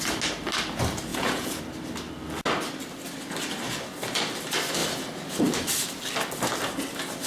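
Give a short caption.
Paper rustling as a large paper envelope is handled and opened and the sheets inside are leafed through, in short, scattered rustles.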